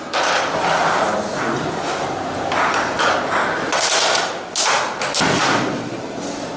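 Sharp clicks and knocks of game pieces on wooden boards: the carrom striker hitting coins, and chess pieces being moved. They come irregularly, one every half second to a second, over a steady background of room noise.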